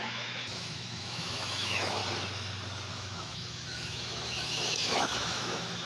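Radio-controlled short course trucks and buggies driving past on a dirt track. There are about three close passes, each a whine that rises and falls, over a steady low hum.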